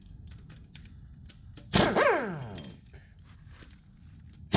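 An impact wrench fires in two short bursts a few seconds apart, each starting sharply and its motor whine falling in pitch as it spins down, backing rocker arm bolts out of a Gen 3 5.3 LS V8. Light metallic ticks come between the bursts.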